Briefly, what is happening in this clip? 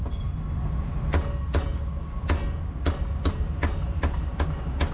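Steel meat cleaver chopping roast duck on a thick wooden chopping block.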